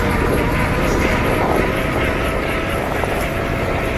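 Steady low rumble of a bicycle ride on an asphalt path: wind on the microphone and tyres rolling on the surface.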